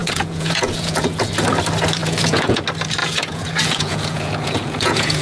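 Plastic wiring connectors and bundled wires of a C3 Corvette's under-dash harness clicking, rattling and rustling in quick, irregular clicks as they are pried and pulled apart by hand with a metal tool.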